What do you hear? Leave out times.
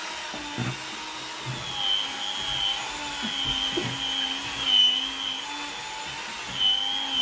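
Electric hand mixer switched on and running, its twin beaters whisking thick chocolate batter in a plastic bowl: a steady motor whine that wavers slightly in pitch, with a few sharp knocks.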